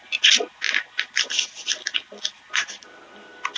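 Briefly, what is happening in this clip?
Sheet of paper rustling and crinkling as it is rolled into a tube and pressed by hand: irregular short crackles.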